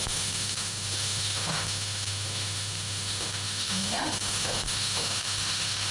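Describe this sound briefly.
Diced onions sizzling in hot oil in a stainless-steel electric skillet, stirred with a wooden spatula that scrapes and taps against the pan now and then.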